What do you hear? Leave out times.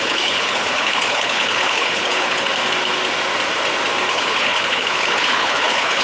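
Heavy machinery engines, from the wheeled excavator and crane truck at work, running steadily.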